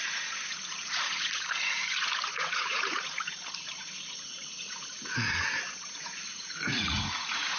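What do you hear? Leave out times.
Water trickling and splashing, with scattered small knocks and clicks, as a fish trap is handled in a stream.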